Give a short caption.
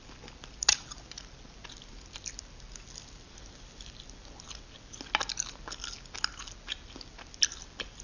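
Chewing and biting sauce-glazed chicken wings, soft and low, with sharp clicks and small crunches at irregular intervals.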